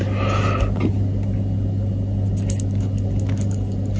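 Soldering iron melting solder onto an SO239 connector's centre pin: faint crackles and ticks of the flux, mostly in the second half, over a steady low hum.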